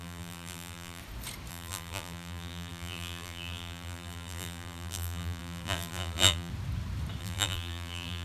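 Split-wood fire in a tin-can hobo stove crackling, with scattered sharp pops, the loudest about six and a half seconds in, over a low steady rumble.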